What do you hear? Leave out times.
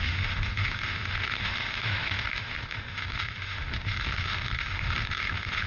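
Blizzard wind blowing over a helmet-mounted camera's microphone: a loud, continuous rush with a low rumble that rises and falls in gusts.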